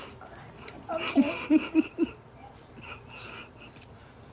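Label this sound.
laughter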